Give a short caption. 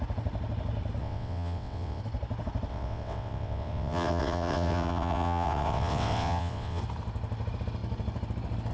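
Sport quad engine idling and pulling along at low speed, a steady low thrum.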